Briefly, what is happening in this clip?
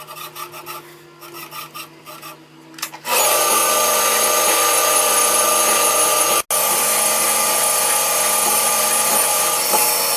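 Irregular taps and knocks on a rough aluminium casting as it is set up between lathe centres.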